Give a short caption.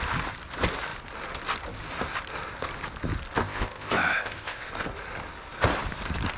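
A heavy black lumber tarp being unrolled and dragged by hand over a flatbed load: plastic rustling and flapping with scattered knocks and thuds, under wind and rain on the microphone.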